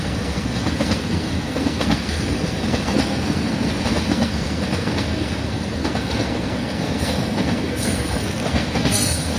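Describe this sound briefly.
Freight cars of a passing manifest train, covered hoppers and tank cars, rolling steadily over the rails with a continuous rumble and wheel clatter.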